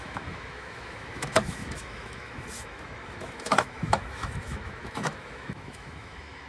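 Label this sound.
electric screwdriver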